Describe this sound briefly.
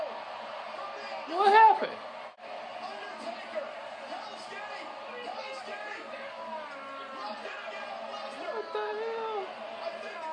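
Televised pro-wrestling match heard through the TV speakers.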